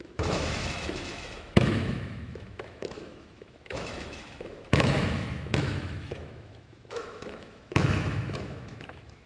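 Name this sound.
basketball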